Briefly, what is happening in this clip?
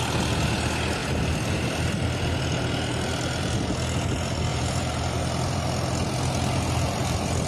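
Diesel tractor engine and road noise heard from a vehicle moving along with the tractor.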